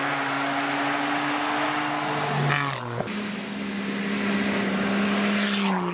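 Rally-raid cars driving fast on a snowy road: a steady high engine note over a hiss of tyre and snow noise. About two and a half seconds in, another car's engine takes over, holding a steady note until its pitch drops as it passes close near the end.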